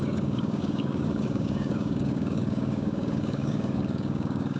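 Small motorboat's engine running steadily under way, with water splashing along the hull.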